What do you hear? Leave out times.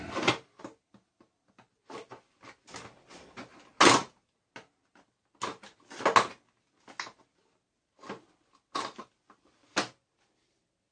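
Plastic housing and parts of a Dyson DC41 vacuum cleaner being taken apart: irregular knocks, clicks and short clattering rattles, with brief pauses between.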